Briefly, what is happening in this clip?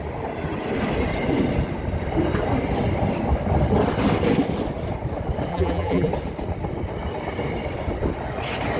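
Freight train of empty container flat wagons rolling past close by, its wheels clicking over the rail joints and the wagons rattling. A few brief wheel squeals come through.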